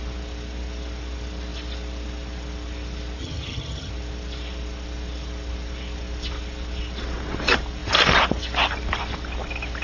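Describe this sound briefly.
Steady electrical mains hum from the surveillance camera's audio.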